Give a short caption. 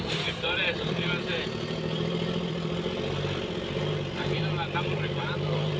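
Diesel engine of a heavily loaded semi-truck (about 55 tonnes) pulling steadily in first gear, heard inside the cab.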